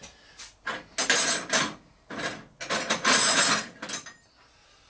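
Steel spanners clinking and scraping on the nuts of a small steam engine's main bearing cap as they are undone, in several short bursts with pauses between.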